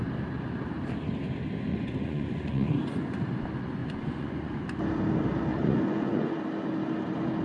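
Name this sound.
staple gun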